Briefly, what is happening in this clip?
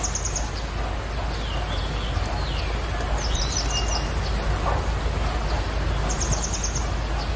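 A steady sizzling hiss from vegetables cooking in an aluminium pot on the stove.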